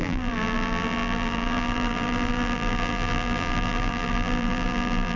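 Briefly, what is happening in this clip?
Sport motorcycle engine at speed.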